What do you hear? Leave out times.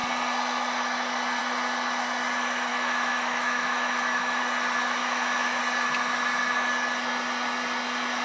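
Electric heat gun running: the rushing air of its fan over a steady motor hum.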